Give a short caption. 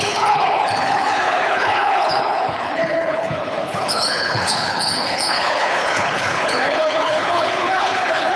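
Live basketball game sound in a gymnasium: a basketball bouncing on the hardwood floor amid indistinct shouting voices, echoing in the large hall.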